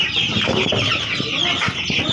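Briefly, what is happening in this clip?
A flock of young desi chickens calling together.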